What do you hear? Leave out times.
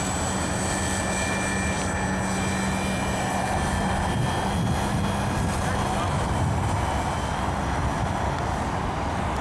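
Small engine of a radio-controlled model autogyro running steadily while its rotor spins up on the takeoff roll.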